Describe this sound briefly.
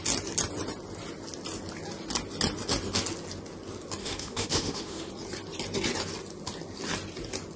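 Knife cutting and scraping through pink salmon flesh and skin on a cutting board.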